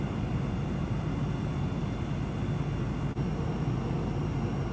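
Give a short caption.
Steady low engine drone of fire apparatus idling at the scene, even and unbroken throughout.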